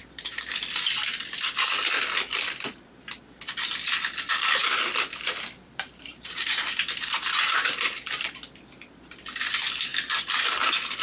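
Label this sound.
card pack wrapper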